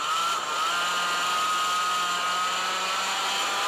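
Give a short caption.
Single-cylinder 100cc two-stroke kart engine at high revs, heard from on board the kart. The revs fall off and climb back several times as the kart goes through the corners.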